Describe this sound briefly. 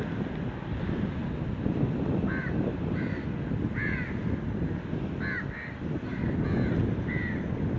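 Street ambience heard from a moving bicycle.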